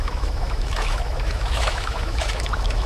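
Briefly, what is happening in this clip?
River water sloshing and splashing around a wading angler, over a steady low rumble of current close to the microphone.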